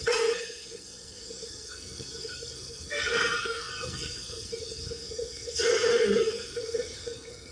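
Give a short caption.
Metal-working machinery running with a steady hum.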